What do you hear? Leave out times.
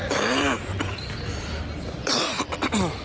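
Sports hall ambience: balls bouncing and being hit, scattered sharp knocks echoing in a large hall, over a steady low rumble.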